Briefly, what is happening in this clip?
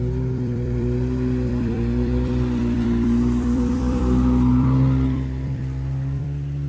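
Outboard motor running in gear in the water, its pitch wavering as the throttle is worked.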